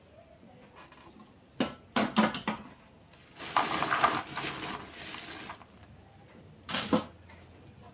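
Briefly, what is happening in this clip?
Crisp fried cassava chips rustling and clattering as they are shaken and tipped from a wire spider skimmer into a plastic basin, in about four short bursts.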